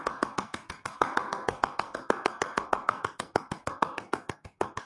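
A hand tapping out a fast, even beat of sharp taps, about seven a second, imitating the tempo of a shamanic drumbeat, which is faster than a heartbeat.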